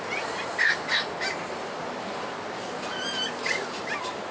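Puppies yipping and whining in short high-pitched calls, a few in the first second and a cluster about three seconds in, over steady background noise.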